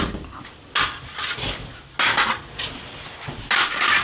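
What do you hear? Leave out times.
An FN PS90 carbine being handled, with sharp plastic-and-metal clicks and clacks as its magazine is taken off the gun.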